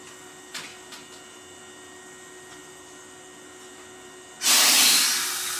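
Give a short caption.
Stopped electric train humming steadily at the platform, with a couple of single clicks.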